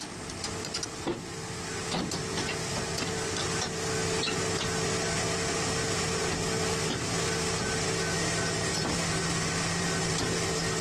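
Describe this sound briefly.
Caterpillar 330 hydraulic excavator's diesel engine running under load with a steady hydraulic whine, while its steel tracks clank and knock over the steel ramps of a lowboy trailer as it climbs aboard.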